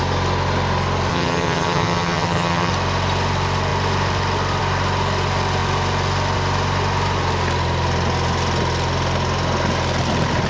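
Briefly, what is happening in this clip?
Garden tractor engine running steadily as the tractor pushes snow with a front plow blade.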